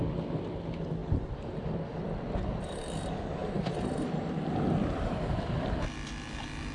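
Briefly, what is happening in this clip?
Wind buffeting the microphone over water lapping on a rocky shore.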